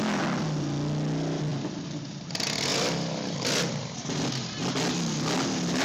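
A vehicle engine held at high revs during a tyre-smoking burnout, its pitch holding, then rising and falling as the throttle is worked, with a couple of short harsher bursts partway through.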